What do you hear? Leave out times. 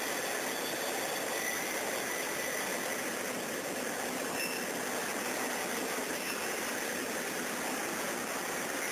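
Intermodal freight cars, double-stack container cars and trailer flatcars, rolling steadily past on a curve: a continuous rumble and rattle of wheels on rail.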